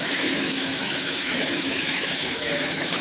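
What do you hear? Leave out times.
Thick jackfruit purée and jaggery syrup (chakka varatti) boiling down in a pan, bubbling and bursting with a steady hiss as it reduces and thickens under a steel spoon.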